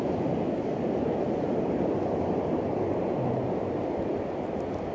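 Steady wash of small waves breaking on the shore, mixed with wind on the microphone.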